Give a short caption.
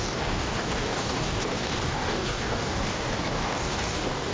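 Steady rushing of a mountain river mixed with a crackling campfire.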